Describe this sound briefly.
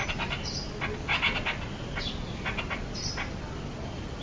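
Chestnut-tailed starlings calling.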